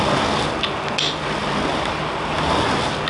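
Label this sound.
roller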